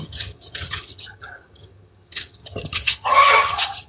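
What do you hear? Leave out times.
Corn kernels being rubbed and scraped off the cob by hand into a steel pot, a run of short crunchy scraping strokes.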